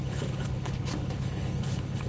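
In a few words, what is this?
paper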